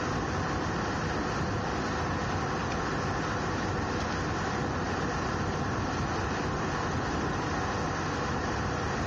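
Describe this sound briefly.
Steady cabin roar inside an Airbus A319 in its climb: the jet engines and rushing airflow heard through the fuselage beside the wing, with a faint steady hum under the noise.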